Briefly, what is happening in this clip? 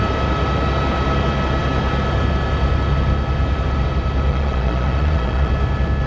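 Helicopter cabin noise in flight: a steady low rotor drone with a high turbine whine on top.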